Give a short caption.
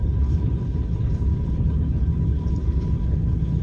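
Airliner cabin noise on final approach and landing: a steady low rumble of engines and rushing air.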